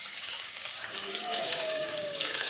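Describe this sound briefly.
Sliced shallots and green chillies frying in oil in a steel pan, a steady sizzling hiss.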